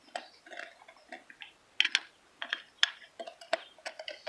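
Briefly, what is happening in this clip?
Metal spoon scraping and clinking against a glass mason jar as sticky honey is scooped out.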